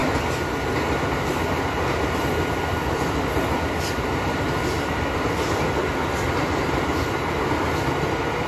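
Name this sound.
train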